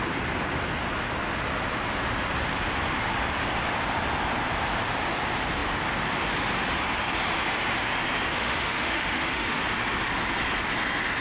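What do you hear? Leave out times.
Boeing 777-200LR's GE90 jet engines running at low power as the airliner slows and taxis off the runway after landing: a steady rushing noise with no clear pitch.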